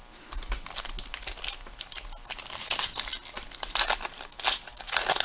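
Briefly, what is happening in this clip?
Foil wrapper of a 2021 Panini Mosaic baseball card pack being torn open and crinkled by hand.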